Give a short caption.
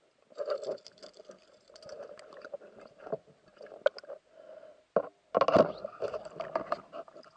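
Underwater speargun firing.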